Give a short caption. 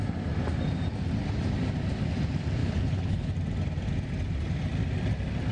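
Steady rumble of road traffic, with a few engine notes rising and falling in pitch as vehicles pass.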